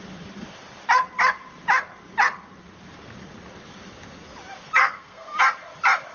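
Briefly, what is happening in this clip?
A dog barking in short, sharp, high yaps, in quick clusters of two to five with pauses between.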